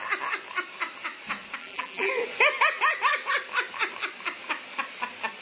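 A person laughing hard in quick, even pulses of about four a second, louder from about two and a half seconds in.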